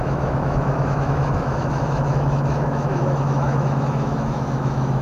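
Boat's outboard motor running steadily, a constant low hum over a wash of water and wind noise.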